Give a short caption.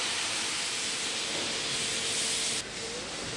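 Steady, crackling hiss of welding on a fire truck body's steel superstructure frame.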